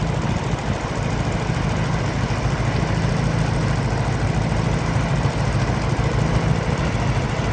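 Farm machinery engine running steadily at working speed, a constant low drone with no change.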